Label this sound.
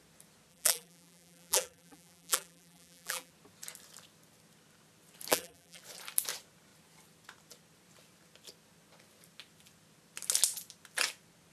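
slime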